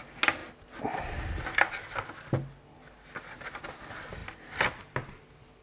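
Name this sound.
laptop cover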